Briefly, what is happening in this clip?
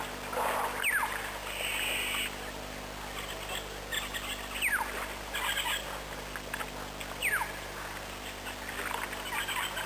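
Birds calling.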